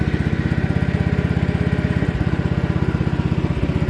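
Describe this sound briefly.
Planet Junior walk-behind garden tractor's Toro engine running steadily, with a fast, even beat.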